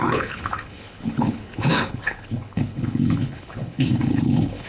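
English bulldog making short, irregular low grunting and snuffling noises close up as it nuzzles at a person's face.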